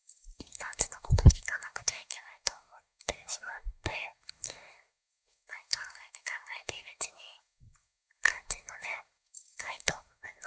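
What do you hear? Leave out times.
A woman whispering close to the microphone.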